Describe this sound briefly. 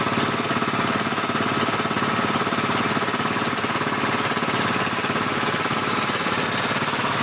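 Outrigger boat's engine running steadily while the boat is under way.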